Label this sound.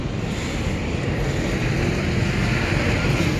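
traffic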